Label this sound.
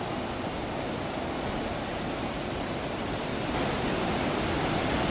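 ocean waves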